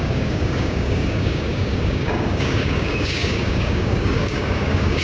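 Steady low rumble of a car ferry's engines, heard on deck, mixed with wind on the microphone, which rises in a couple of brief hissy gusts.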